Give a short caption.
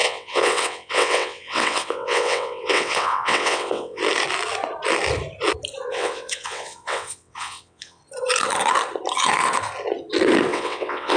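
Close-miked chewing of lumps of charcoal: a quick run of crisp, dry crunches.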